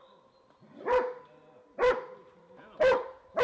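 Hunting hound baying at a wild boar: five loud barks over about four seconds, less than a second apart near the end.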